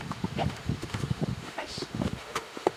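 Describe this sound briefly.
Horse walking on a dirt paddock, its hoofbeats heard as soft irregular knocks.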